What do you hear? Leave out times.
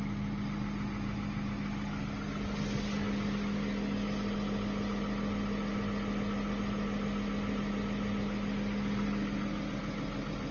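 New Holland T7.210 tractor's six-cylinder diesel engine idling steadily, heard from inside the cab.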